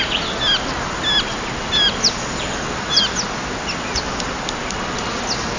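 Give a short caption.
Field ambience of insects droning steadily on a high pitch.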